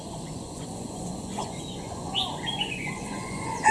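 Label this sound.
songbird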